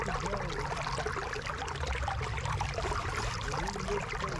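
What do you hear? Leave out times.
Stream water running in a steady rushing flow.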